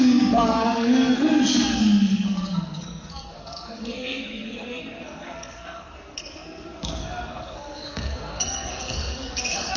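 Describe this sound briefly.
Basketball game in a large gym hall with a wooden floor.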